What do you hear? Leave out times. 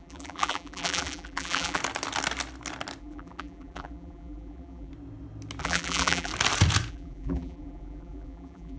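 Shiny plastic cookie packets crinkling as they are handled and turned over, in bursts with short pauses.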